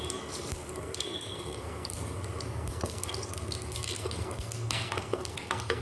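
Whole spices, bay leaves and cumin seeds, sizzling and crackling as they are dropped into hot oil in a nonstick wok, with a spatula scraping and stirring them. A steady low hum runs underneath, and the crackles grow thicker from about two and a half seconds in.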